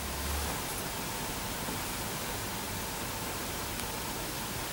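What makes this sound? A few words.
lamp handling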